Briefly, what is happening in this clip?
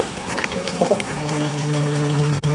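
A pug licking a treat on a stick: irregular wet lapping and smacking clicks over a steady low hum.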